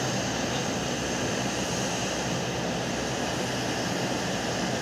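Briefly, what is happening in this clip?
Steady engine noise of airliners taxiing, first jet engines, with abrupt changes where the footage is cut.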